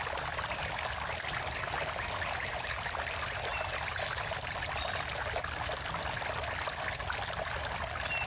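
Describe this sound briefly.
Running water trickling steadily, with a few faint high bird chirps now and then.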